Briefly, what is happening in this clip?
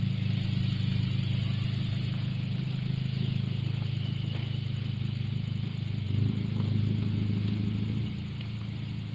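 Engine idling steadily, a low even hum.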